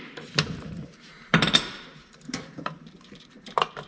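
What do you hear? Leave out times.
Hammer tapping a pin back into a Bennett trim tab actuator through a punch: irregular runs of sharp metal knocks and clinks, in several bursts with pauses between them.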